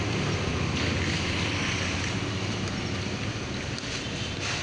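Steady low engine hum under an even hiss of background noise.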